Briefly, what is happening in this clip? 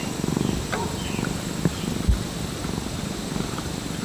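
Tortoiseshell cat purring steadily, a faint low rumble.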